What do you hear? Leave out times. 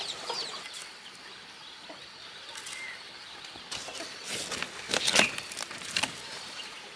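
Chickens clucking.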